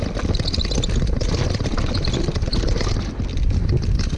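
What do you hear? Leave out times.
Mountain bike riding fast down a rough dirt downhill trail: steady wind rush and rumble on the rider's camera microphone, with the bike's rattling and clattering over rocks and ruts.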